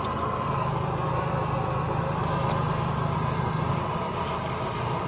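Steady engine hum and road noise of a truck heard from inside the cab while driving. There are a couple of faint clicks from the phone being handled.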